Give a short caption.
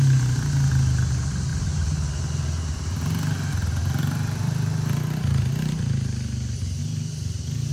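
A small dirt bike engine runs continuously as it is ridden around.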